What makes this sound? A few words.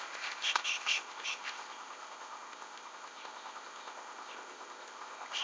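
wildlife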